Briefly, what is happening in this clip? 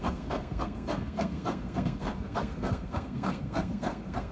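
Steam locomotive working hard at the head of the train.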